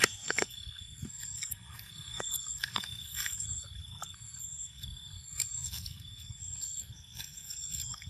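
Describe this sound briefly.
Forest ambience.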